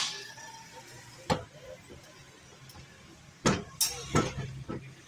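Sharp clatters of utensils on steel at a paratha stall: a ringing clang just after the start, a single knock about one and a half seconds in, then a quick run of knocks near the end as a wooden rolling pin works dough on the stainless-steel counter.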